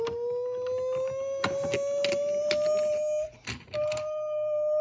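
Siren wail that has just wound up in pitch and now holds a steady tone, breaking off for a moment about three and a half seconds in and then resuming at the same pitch. Sharp clicks and knocks of the toy fire trucks being handled and rolled across the floor are scattered through it.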